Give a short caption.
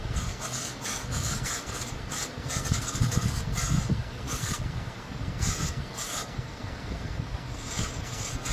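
Steering servo of a home-built RC car whirring in short bursts as it swings the front wheels from side to side, in three clusters with pauses between, over a low rumble.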